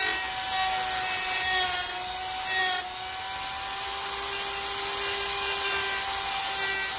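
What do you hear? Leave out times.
Die grinder with a cutoff wheel running at a steady high whine while grinding down metal threaded inserts that stick up from a wooden shelf. Its pitch sags under load.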